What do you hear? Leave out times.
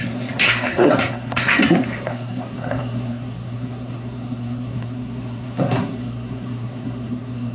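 A kitten's paws and a feathered bungee toy knocking and skittering on a hard floor as she jumps and pounces, in scattered clusters of short sharp taps, over a steady low hum.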